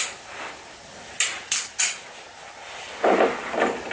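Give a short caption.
A metal bolt and wing nut handled and fitted into the slot of a plywood circle-cutting jig on a bandsaw table: scattered clicks, light knocks and short scrapes of metal and wood.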